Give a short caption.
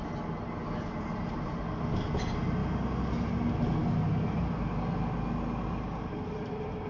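Upright DAF diesel engine of a Solaris Urbino 18 III articulated bus, with its Voith automatic gearbox, running under load as the bus pulls away.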